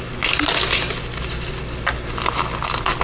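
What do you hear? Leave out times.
Hands crushing and squeezing handfuls of crumbled reformed gym chalk: a steady crunching and crumbling.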